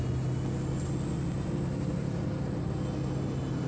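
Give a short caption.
DAF DB250 double-decker bus running along the road, heard from the upper deck as a steady engine and road rumble.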